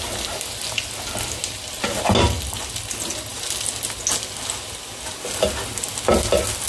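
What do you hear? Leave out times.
Kaiserschmarrn batter sizzling in melted margarine in a frying pan while a slotted spatula chops and tears it into pieces.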